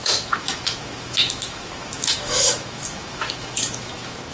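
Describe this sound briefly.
Close eating sounds of blue crab: wet chewing and sucking of crab meat off the fingers.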